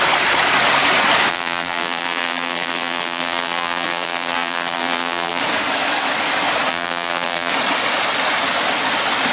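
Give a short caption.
A small mountain stream running, a steady rush of flowing water.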